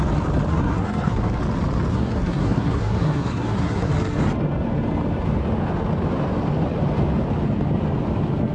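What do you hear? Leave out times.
Snow Dog tracked power unit running steadily as it drives across lake ice, its small engine and track noise carrying at an even level.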